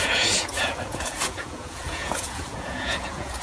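Low steady rumble of wind and handling on a handheld phone's microphone while walking, with a few faint footsteps.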